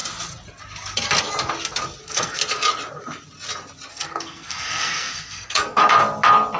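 Handling noise against plaster cornice moldings: a hand rubbing and knocking on the gypsum, with scattered clicks and scrapes. A louder clatter comes about five and a half seconds in.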